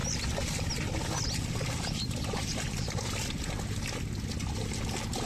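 A pair of bullocks wading through flooded paddy mud, dragging a wooden leveller: steady sloshing and splashing of mud and water, with trickling.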